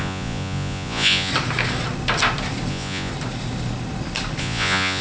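Paper pages of a comic book being handled and turned: three brief rustles, about a second apart, over a faint steady low hum.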